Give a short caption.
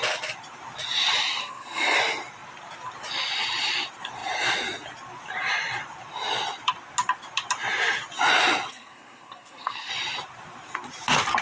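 Pliers working at a stubborn tapered pin in a brass clock movement.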